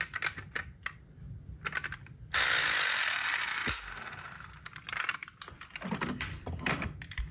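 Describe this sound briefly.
Diecast metal toy cars handled in the hands: frequent small clicks and taps of metal and plastic as doors are opened and closed and the cars are turned over.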